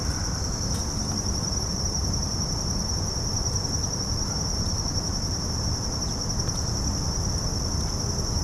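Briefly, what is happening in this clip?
Crickets chirping in a steady, high-pitched chorus, over a low background rumble.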